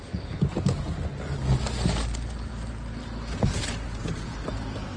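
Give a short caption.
Garbage being crushed and stuffed down into a wheeled trash can with a hiking boot: irregular bursts of crunching, rustling and knocking.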